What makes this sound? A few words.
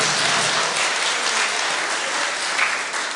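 audience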